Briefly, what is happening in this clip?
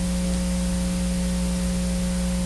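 Steady electrical hum in the broadcast audio feed, a few fixed tones over faint hiss, with no speech.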